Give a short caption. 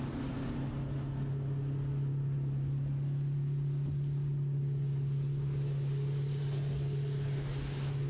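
Fishing boat's outboard motor throttling up.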